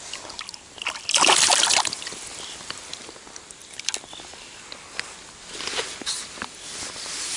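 A small hooked fish thrashing and splashing at the water surface beside an inflatable raft as it is reeled in, with one loud splash about a second in and a few smaller splashes later.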